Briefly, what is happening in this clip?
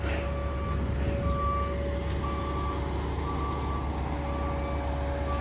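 Diesel engine of a tracked drilling rig running steadily while it travels under remote control, with its travel alarm beeping at an even pace.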